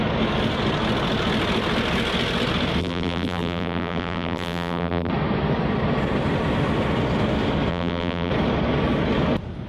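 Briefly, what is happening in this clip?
Two diesel-electric locomotives hauling an iron ore train pass close by, their engines running with a steady low tone.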